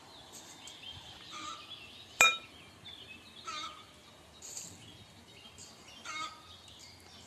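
Birds calling on and off, with one sharp clink of glass about two and a half seconds in from the glass jug and glass mixing bowl being handled.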